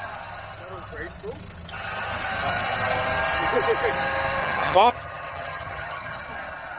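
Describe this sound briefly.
Land Rover Discovery turbo-diesel engine working under load over rocks, its revs rising and falling as it crawls, with tyres scrabbling on stone. Later, after a cut, voices call out briefly over the engine.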